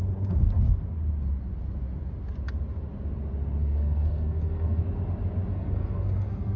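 Volkswagen Passat petrol car heard from inside the cabin while driving at town speed: a steady low rumble of engine and road. There is a brief thump about half a second in and a small click a couple of seconds later.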